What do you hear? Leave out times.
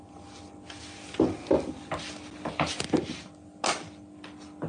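A faint steady hum.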